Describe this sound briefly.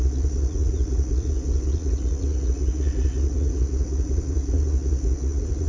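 Vehicle engine idling: a low, evenly pulsing sound.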